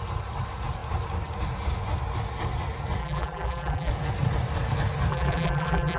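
Rebuilt Bulleid Battle of Britain class three-cylinder steam locomotive 34053 Sir Keith Park working a passenger train toward the listener: a heavy low rumble with a hiss of steam, growing steadily louder as it approaches.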